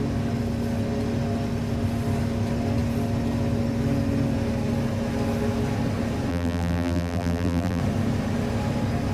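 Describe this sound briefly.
John Deere 5830 self-propelled forage harvester, 290 hp, running steadily under load while chopping corn, heard from inside its cab as a constant engine and machinery drone.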